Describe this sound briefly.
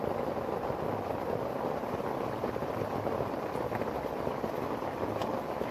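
Steady rain falling on a tarp shelter, mixed with the dense crackling sizzle of chicken pieces deep-frying in hot oil in a pan on a camping gas stove.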